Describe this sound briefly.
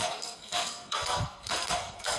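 Metal-tipped tap shoes striking a wooden floor in tap-dance steps.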